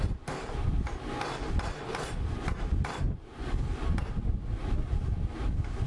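Hammer blows striking a heated steel bar clamped in a bench vise to bend it: a run of sharp metal strikes at an uneven pace, over a steady low rumble.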